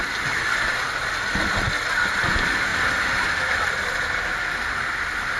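Water rushing steadily through an enclosed water slide tube as a rider slides down it, with a few dull bumps about two seconds in.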